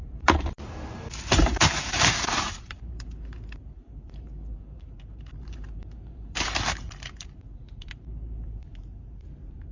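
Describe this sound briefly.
Crunchy eating sounds: a plastic spoon scraping through a crisp flake-topped dessert and bites of it crackling and crunching in short bursts.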